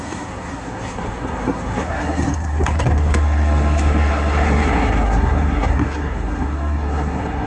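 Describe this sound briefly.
Small metallic clicks and jangles of a seatbelt buckle and keys being handled inside a parked car.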